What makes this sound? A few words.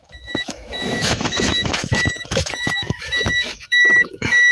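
car warning buzzer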